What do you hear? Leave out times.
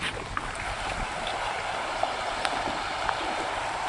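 Shallow river running steadily over stones.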